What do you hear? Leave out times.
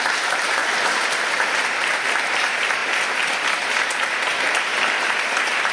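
Audience applauding.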